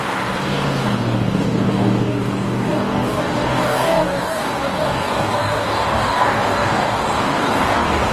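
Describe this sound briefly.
Road traffic: motor vehicles passing on a city street, engine hum swelling and fading several times over a steady tyre-and-traffic noise.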